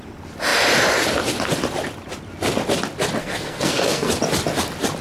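Fly reel's drag clicking in quick, irregular runs as a big northern pike pulls line off it, with a louder rushing noise about half a second in.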